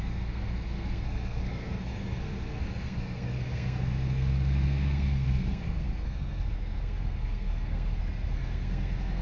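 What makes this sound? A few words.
car interior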